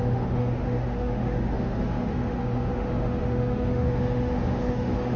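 Tour cruise boat's engine running steadily, a constant loud drone with a steady hum.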